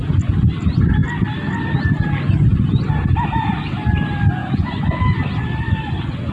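Roosters crowing: several long, drawn-out crows, faint and overlapping, with a few small bird chirps. Louder is a gusty low rumble of wind buffeting the microphone.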